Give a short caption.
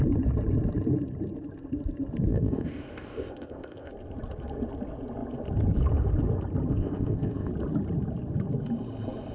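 Scuba regulator breathing underwater: a hiss on each inhale.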